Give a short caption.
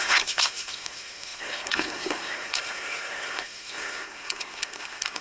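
Scattered light clicks and taps of small plastic and metal RC buggy kit parts and a hex driver being handled while shock absorbers are fitted to the chassis.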